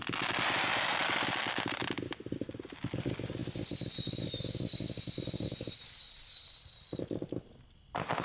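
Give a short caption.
A 500g consumer firework cake firing a barrage. First come many overlapping high whistles.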